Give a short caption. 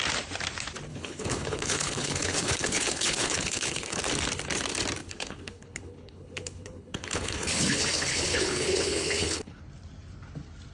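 Crinkling and rustling of a clear plastic flower sleeve and kraft-paper bouquet wrapping as it is pulled off the stems, a dense run of crackles.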